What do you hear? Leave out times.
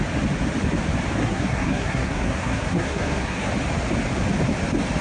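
Wind buffeting the phone's microphone with a low, gusty rumble over the steady wash of ocean surf breaking and running up the sand.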